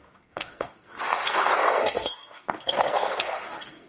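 Metal clinking and scraping as a trolley jack and a steel axle stand are worked under a car: a sharp clink about half a second in, then two stretches of rattling, scraping noise with ringing metallic pings.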